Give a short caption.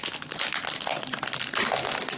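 Foil wrapper of a Pokémon trading card booster pack crinkling and tearing as it is handled and opened by hand.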